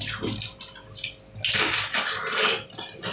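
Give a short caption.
Melting ice squeezed and crumbled in the fingers, with irregular crackling and squelching as meltwater drips and splashes into a metal tray.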